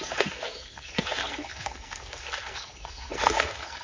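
A hooked fish thrashing at the water surface and splashing in irregular bursts, the loudest splash about three and a half seconds in.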